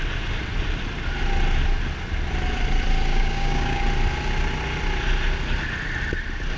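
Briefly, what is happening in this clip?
Go-kart engine running hard on track, its pitch rising and falling with speed, with a heavy low rumble of wind on the helmet-mounted camera.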